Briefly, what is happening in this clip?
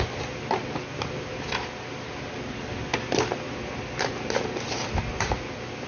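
A metal spoon tapping and scraping against a clear plastic container as julienned cucumber is pushed out into a bowl: a scatter of light clicks with soft rustling of the cut vegetables.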